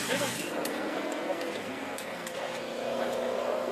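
Škoda Octavia Cup race car engine idling steadily, with a slight dip in pitch midway.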